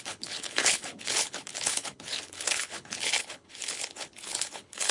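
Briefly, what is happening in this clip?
Hands squeezing and pressing slime, making rapid runs of sticky clicking and crackling pops.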